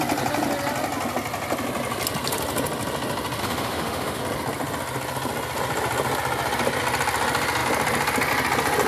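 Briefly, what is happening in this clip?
Diesel engine of a two-wheel power tiller running steadily with a fast, even knock, under load as its rotary blades till dry soil.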